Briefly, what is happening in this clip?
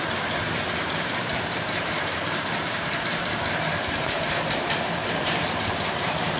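Steady background noise with a low hum.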